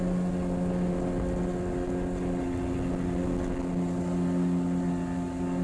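Small boat's motor running steadily as the boat moves along the water: an even, unchanging hum with a low rumble beneath.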